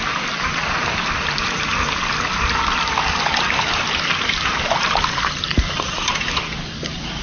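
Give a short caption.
Steady trickling and sloshing of water.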